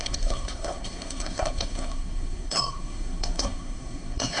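Metal spoon stirring a thin tamarind sauce in a ceramic bowl, clinking against the side of the bowl several times with short, ringing chimes, the loudest a little before the middle.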